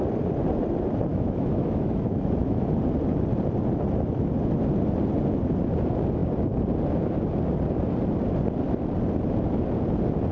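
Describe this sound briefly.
North Wing Maverick 2 ultralight trike's engine and pusher propeller running steadily in cruise, mixed with wind rushing over the microphone.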